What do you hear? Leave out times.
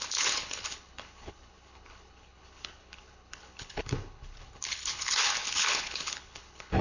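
Foil trading-card packs being torn open and crinkled, one after another.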